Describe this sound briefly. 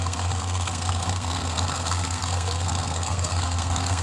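Mud drag trucks' engines idling, a steady low rumble with no revving or launch.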